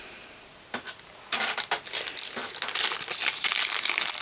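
Crinkling, rustling handling noise in quick irregular bursts, starting about one and a half seconds in after a quiet stretch with one faint click.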